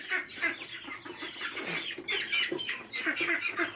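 Ducklings and young chicks peeping, many short high calls overlapping, with a few lower clucks among them.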